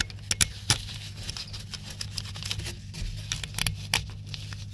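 Gloved hands refitting the ground cable's terminal onto an ATV starter motor: a string of irregular small metal clicks and taps as the lug and bolt are handled, with rustling of the gloves against the parts.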